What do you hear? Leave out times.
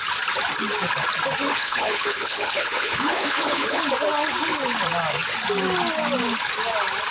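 Shallow stream running over stones: a steady hiss and trickle of water.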